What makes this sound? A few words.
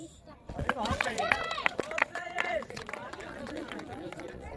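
voices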